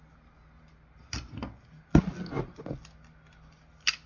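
Three Daiwa spinning reels being handled together, giving a few sharp plastic-and-metal clicks and knocks. The loudest comes a little before halfway, followed by a short run of knocks, then one more sharp click near the end.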